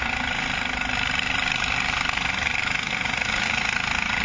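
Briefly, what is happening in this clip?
Go-kart engine running hard, heard close up from the kart itself, with wind noise over it.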